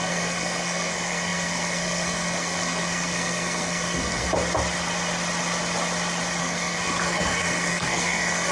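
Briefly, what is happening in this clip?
Teriyaki-coated vegetables sizzling and steaming in a stainless steel pot over high heat.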